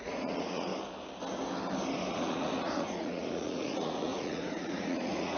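Handheld gas torch flame running with a steady rushing hiss, held over curing epoxy to pop the air bubbles rising to the surface. It gets louder about one and a half seconds in and then holds steady.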